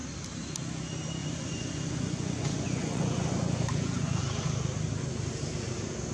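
A motor vehicle's engine running, a steady low hum that swells to its loudest about halfway through and then eases off, with two brief sharp clicks.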